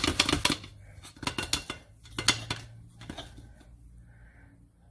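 Spatula clicking and scraping against metal cookware while chocolate topping is spread. There is a quick run of clicks in the first second, a few single clicks through the middle, and then it goes quiet.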